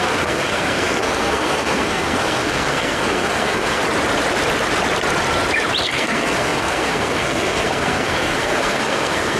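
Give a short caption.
Soft, steady rush of a small mountain waterfall and its stream, with a few short bird calls scattered over it.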